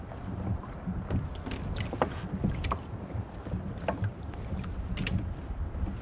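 Wind buffeting the microphone and water against a kayak hull, a steady low rumble, with a handful of scattered light clicks and knocks.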